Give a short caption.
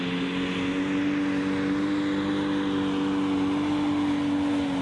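Pro Stock pulling tractor with a John Deere 8520 body, its turbocharged diesel engine at full throttle under heavy load, pulling the weight sled.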